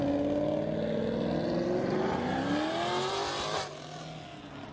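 Chevrolet Camaro engine accelerating hard, its pitch climbing, dropping at a gear change about two seconds in and climbing again. Near four seconds it cuts off abruptly to a quieter car noise.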